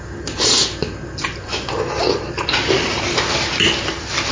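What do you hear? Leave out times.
Close-up eating sounds: noodles being slurped and chewed, with many short sharp clicks scattered through, a few of them louder, from a metal fork on the ceramic plate and in the mouth.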